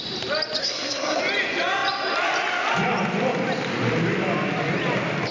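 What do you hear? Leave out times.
Live basketball game sound in an echoing gymnasium: a basketball bouncing on the hardwood court amid shouting voices of players and spectators.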